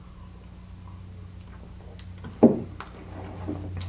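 A man taking a sip of beer from a glass, with a few faint mouth clicks. About two and a half seconds in there is one dull knock as the glass is set down on the wooden table.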